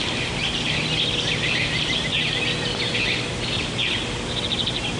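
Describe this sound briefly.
Many birds chirping and trilling together in a continuous chorus, over a faint low steady hum.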